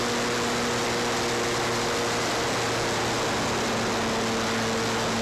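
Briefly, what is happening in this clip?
Radio-controlled model plane's motor and propeller droning steadily in flight, the pitch shifting a little now and then with throttle, over loud rushing air noise, heard from a camera mounted on the plane's belly.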